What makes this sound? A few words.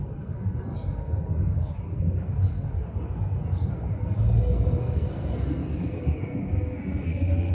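marker pen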